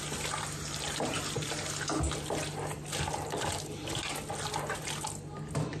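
A hand kneading raw minced-meat filling with chopped tomato in a mixing bowl: soft, irregular wet squelches and squishes.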